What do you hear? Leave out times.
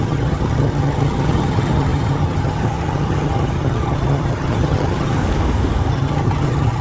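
A Royal Enfield Scram 411's single-cylinder engine running steadily at cruising speed under a constant rush of wind and road noise.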